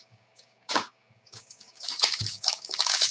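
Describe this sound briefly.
Foil trading-card pack being torn open and crinkled by hand.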